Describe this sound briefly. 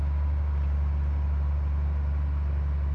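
Komatsu D60P bulldozer's diesel engine running steadily at an even pace, a deep drone with a thin steady whine above it.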